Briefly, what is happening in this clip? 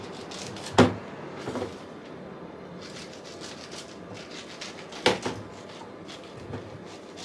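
Knife cutting chunks off a peeled pineapple.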